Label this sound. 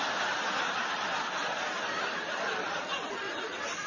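laughter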